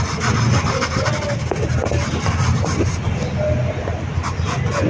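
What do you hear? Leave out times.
Graphite drawing pencil scratching over paper in short shading strokes.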